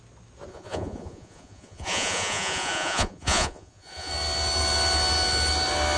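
A power drill runs for about a second and winds down, then two sharp knocks. A table saw then starts up and runs steadily for the rest of the time, ripping 1x stock at a 45-degree angle.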